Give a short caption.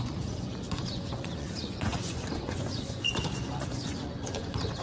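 Basketball bouncing and players' running footsteps on a hard outdoor court.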